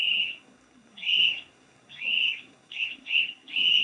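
A small hand-held whistle blown: one long, high-pitched blast of about a second, then five short blasts at the same pitch, the last a little longer.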